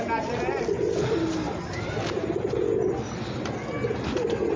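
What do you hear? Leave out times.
Domestic pigeons cooing, a series of low repeated coos, with faint voices in the background.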